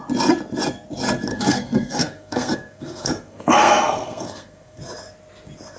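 Stainless steel Edison 40 screw cap of a 250-watt mercury vapour bulb being screwed into a ceramic E40 lamp holder: a series of short, faint scraping rasps, then a louder scrape about three and a half seconds in as it seats tightly.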